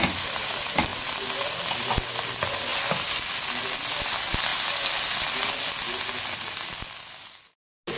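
Shredded cabbage and bell peppers sizzling in a hot wok with oil and onions as they are stirred with a plastic spatula, with a few light knocks of the spatula against the pan. The sizzle fades and cuts out briefly about seven seconds in.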